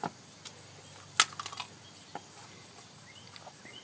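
A jump rope and sneakers slapping a concrete patio as a child skips: a few sharp, irregular slaps, the loudest about one and a half seconds in.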